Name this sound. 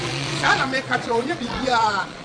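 engine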